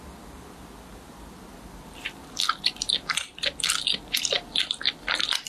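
Sticky taro mochi roll handled close to the microphone: after about two seconds of faint room tone, a dense run of quick, irregular wet clicks and crackles.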